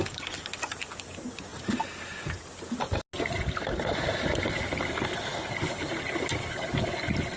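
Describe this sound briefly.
Water lapping against a small fishing boat, with light wind, and scattered clicks and knocks from handling a rod and a landed fish.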